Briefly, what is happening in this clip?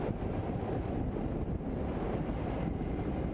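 Motorcycle riding along a road, its engine running steadily under heavy wind rush on the helmet- or bike-mounted action camera's microphone.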